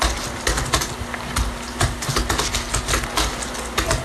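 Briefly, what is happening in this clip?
Typing on a laptop keyboard.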